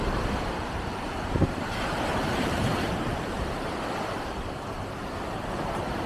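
Surf breaking and washing through the shallows, with wind rumbling on the microphone and a short thump about one and a half seconds in.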